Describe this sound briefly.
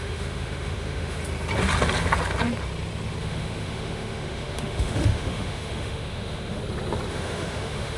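Land Rover Defender 4x4's engine running at low revs as it crawls along a muddy track.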